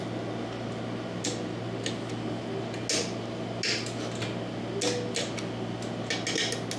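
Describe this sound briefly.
Torque wrench ratcheting and clicking on the Kawasaki FJ180V's side-cover bolts as they are tightened to 80 inch-pounds in a crisscross pattern: irregular sharp metal clicks, some in quick runs.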